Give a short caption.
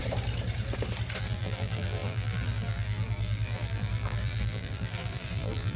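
A small engine running steadily, with a fast, even low pulse. Light clinks of steel rods being laid across the rim of a clay tandoor are heard every so often.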